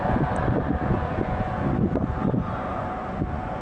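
Wind buffeting the microphone in irregular gusts over a faint steady hum, with a single sharp click about two seconds in.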